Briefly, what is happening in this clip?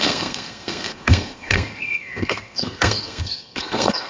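Folding pruning saw cutting through wood in two spells of quick, even strokes, with sharp woody knocks and cracks between them.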